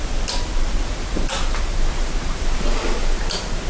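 Relay clicking as the PLC switches it in its automatic cycle of two seconds on and one second off: a click about half a second in, another a second later, and a third two seconds after that, near the end.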